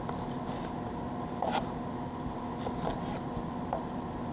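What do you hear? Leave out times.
Kitchen knife slicing through a chouriço sausage.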